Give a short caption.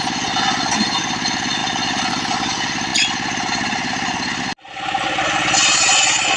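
Engine-driven homemade circular sawmill running, its blade ripping durian logs into boards.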